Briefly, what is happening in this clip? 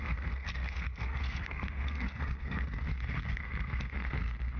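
Skis running fast over snow, heard from a camera mounted on the ski: a steady rush of wind buffeting the microphone with a low rumble, mixed with the hiss and scrape of the skis on the snow.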